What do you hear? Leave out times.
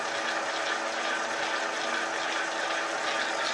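Hobart 80-quart mixer (model 802) running in fourth, its top speed, through its gear-driven transmission. It makes a steady whine with many light ticks, and the planetary head and dough hook are turning.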